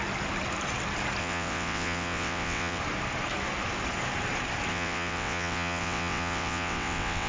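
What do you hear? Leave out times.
Floodwater gushing steadily out of the open end of a lay-flat hose onto brick paving, a constant rushing splash.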